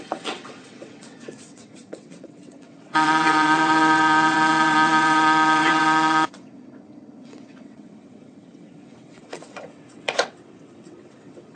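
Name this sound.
machine buzz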